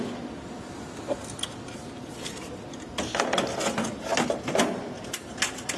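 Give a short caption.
Metal clicks, knocks and scraping as parts are handled and fitted into a sheet-metal tape library chassis: scattered single clicks.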